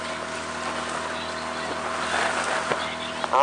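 Outboard motor of a coaching launch running steadily at speed, a constant hum under the rush of water and wind. Just before the end a man's voice starts to call out.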